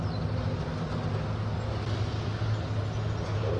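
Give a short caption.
A classic car's engine running steadily at low revs, a low even hum with no revving.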